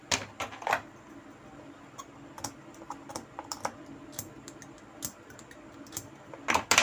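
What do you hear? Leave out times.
Irregular light clicks of multimeter probe tips tapping and scraping on the pins of a removed relay while the plastic relay is handled on the bench.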